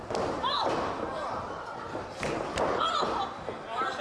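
Three sharp thuds of wrestlers' impacts on the wrestling ring, one near the start and two close together past the middle, among shouting voices.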